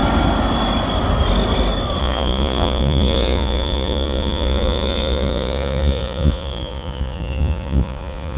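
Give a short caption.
Freightliner Columbia truck's 12.7-litre diesel engine running under way on a test drive after repair, a steady low rumble with scattered clicks and knocks.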